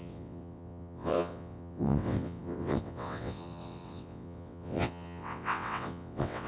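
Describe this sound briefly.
Plastic Lego bricks and minifigures clicking and tapping against a Lego baseplate in many irregular sharp clicks as they are moved about by hand. A child's breathy, hissing mouth noises and short vocal sounds come in now and then.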